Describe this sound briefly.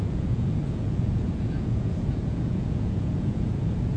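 Steady low rumble of a Boeing 777-300ER's cabin in flight: engine and airflow noise heard from inside the economy cabin, unchanging throughout.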